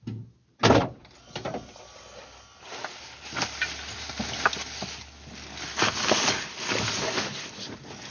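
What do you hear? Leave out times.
A light truck: a string of clicks and knocks like doors and latches.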